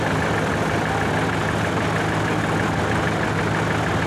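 Toyota Land Cruiser 100-series engine running steadily near idle as the 4x4 crawls slowly over a crest and down a steep dirt slope.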